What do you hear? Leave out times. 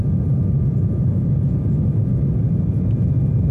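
Inside the cabin of an Embraer 195 jet climbing after take-off: the steady low roar of the turbofan engines and airflow, with a faint steady whine above it.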